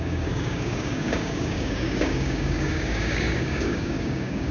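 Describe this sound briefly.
Street traffic.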